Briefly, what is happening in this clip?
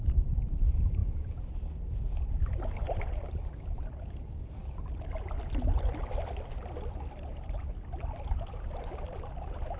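River water sloshing and gurgling close to the microphone around a wading angler, over a steady low wind rumble on the mic.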